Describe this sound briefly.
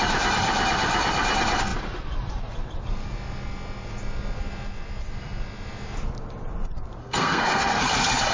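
Cold start of a Robinson R44 helicopter's six-cylinder Lycoming piston engine: cranked and brought to life while the main rotor begins to turn slowly.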